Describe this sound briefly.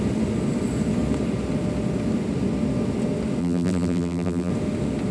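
Steady cabin noise of a jet airliner on final approach, heard from a window seat over the wing: engine hum and rushing airflow, with a faint steady tone running through it.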